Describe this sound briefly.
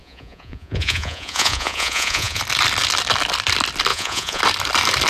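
Plastic wrapper of a trading-card pack crinkling and tearing as it is ripped open by hand.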